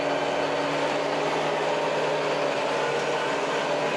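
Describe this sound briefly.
Kubota 75-horsepower tractor's diesel engine running steadily at a constant pitch, heard from inside the cab.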